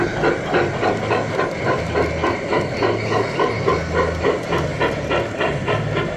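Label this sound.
model steam locomotive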